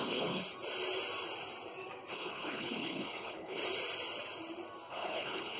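A man breathing forcefully through the nose in bhastrika pranayama: long, deep, audible breaths in and out, alternating in a steady rhythm of about one stroke every second and a half.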